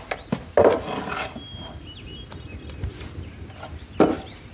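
Light wooden knocks and scraping as the wooden-framed front of a small terrarium is opened and a hand reaches into the sand, with sharp knocks about a second in and near the end, and a few faint short high chirps in between.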